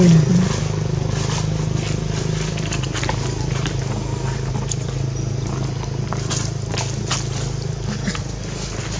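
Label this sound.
ambience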